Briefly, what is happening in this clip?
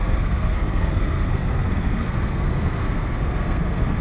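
KTM 1090 Adventure's V-twin engine running at a steady speed under a dense, even rush of low wind noise on the microphone.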